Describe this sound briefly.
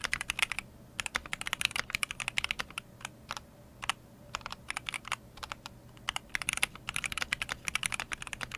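Fast continuous typing on a Tofu 60 mechanical keyboard built with NovelKeys Silk Red linear switches on a brass plate, HK Gaming PBT keycaps and foam under the PCB: a dense stream of key strokes with a few short pauses.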